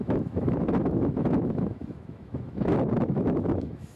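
Wind buffeting a handheld phone's microphone in loud, rough gusts, heaviest through the first two seconds and again about three seconds in.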